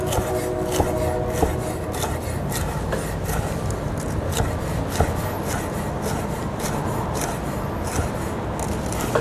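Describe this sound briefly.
Chef's knife slicing a poblano pepper into strips on a wooden cutting board: a quiet, irregular run of knife taps and crunches against the board.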